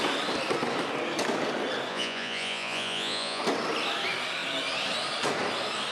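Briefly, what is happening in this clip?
Several radio-controlled Euro race trucks running on a carpet track, their electric motors whining up and down in pitch as they speed up and brake, with a few sharp knocks scattered through.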